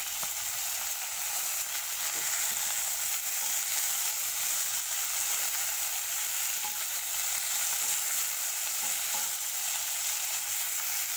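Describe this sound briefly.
Rohu fish pieces frying with sliced onion and ginger in oil in a wok, sizzling steadily. A metal spatula and spoon stir and scrape through it.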